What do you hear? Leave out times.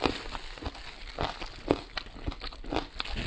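Close-up eating sounds of a person chewing braised pork knuckle: irregular wet smacks, clicks and slurps from the mouth, with crinkling of plastic gloves as the meat is handled.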